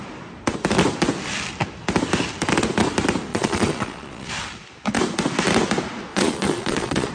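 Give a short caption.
Fireworks finale.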